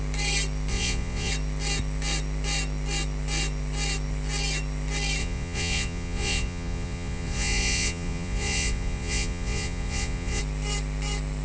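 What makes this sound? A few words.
glass engraving tool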